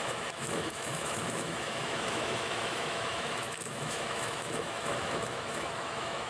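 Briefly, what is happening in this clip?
A vacuum cleaner runs steadily with a brush attachment, sucking a pile of small hard debris off carpet. Scattered clicks and rattles come from bits being drawn into the nozzle over the motor and airflow noise.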